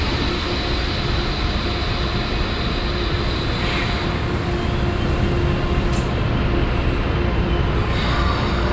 leipzig, main station, track 10, train driving in
atmosphere at leipzig main station - distant announcement, passengers pass by, a train driving in
soundmap d: social ambiences/ listen to the people - in & outdoor nearfield recordings
15 June 2009, ~10:00